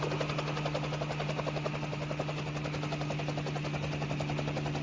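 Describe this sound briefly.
Electric train passing close by at a railway station: a steady electric hum with rapid, even clatter from wheels and rails.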